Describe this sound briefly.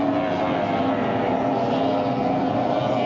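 Outboard engines of Formula One racing powerboats running in a steady drone, the pitch easing slightly down.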